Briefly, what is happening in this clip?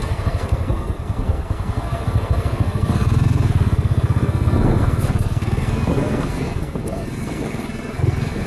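Honda Win 100's single-cylinder two-stroke engine pulling the motorcycle slowly across sand.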